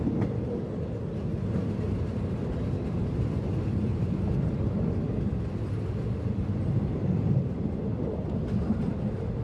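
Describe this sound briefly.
State Railway of Thailand ordinary passenger train running along the line, a steady rumble of wheels on the rails with occasional clatter, heard from an open carriage window.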